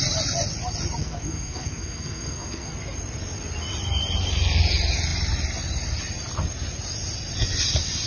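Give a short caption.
Outdoor forest ambience.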